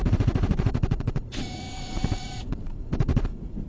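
A passenger train running: a fast, even clatter from the carriage and track for the first couple of seconds, then a steady, high train horn blast about a second long, followed by a short burst of clatter.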